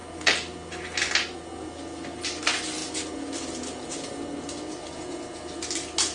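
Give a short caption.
Small metal hardware and hand tools clinking and clattering in scattered, irregular knocks while a CNC router kit's metal frame is assembled by hand, over a steady low hum.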